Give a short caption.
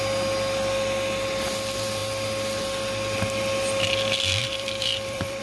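Vacuum cleaner motor running steadily with a high whine, its hose sucking up small debris from carpet.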